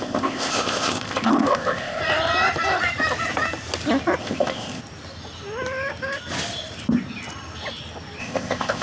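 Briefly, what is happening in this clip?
Domestic hens clucking softly and intermittently while they forage.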